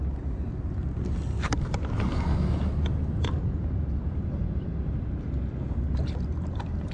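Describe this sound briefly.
Water splashing as a rainbow trout is let go by hand at the water's edge.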